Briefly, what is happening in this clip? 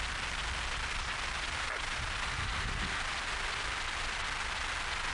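Steady hiss and low rumble from the poor built-in microphone of a pair of camcorder sunglasses.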